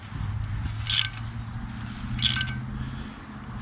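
A ratchet wrench clicking in two short bursts, about a second in and again about two and a half seconds in, as nuts are run down on the flange bolts of a fire hydrant extension. A steady low hum runs under it.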